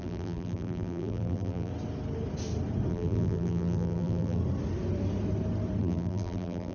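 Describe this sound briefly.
New Flyer XN40 natural-gas city bus under way, heard from inside: steady engine and road rumble with a whine that rises and falls in pitch, and a few light clicks and rattles.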